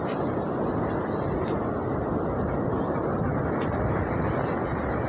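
Heavy surf breaking and strong wind buffeting the microphone, a steady, loud rush.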